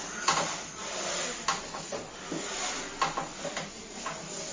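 Cloth wiping the underside of a kitchen chimney hood: light rubbing, with a few sharp knocks and taps against the hood.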